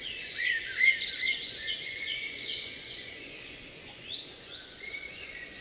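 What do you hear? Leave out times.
Many songbirds chirping and calling at once in a dense chorus over a steady low hiss, swelling louder and easing off in waves.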